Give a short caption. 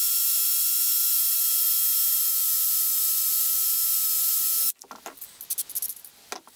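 Cordless drill boring holes through a steel engine-mounting plate. It runs in three steady whining stretches.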